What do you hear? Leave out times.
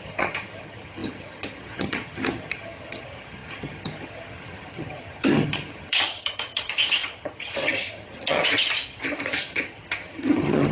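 Handling noise from a powered speaker's metal amplifier plate being pulled out of its cabinet and turned over: scattered clicks, knocks and rattles of the plate, its boards and wires against the wooden box.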